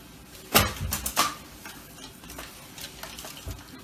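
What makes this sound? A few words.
rifle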